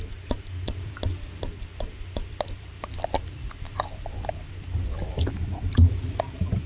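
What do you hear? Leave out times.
Close-miked ASMR mouth sounds: irregular wet lip smacks and small clicks as lipstick is worked against the lips.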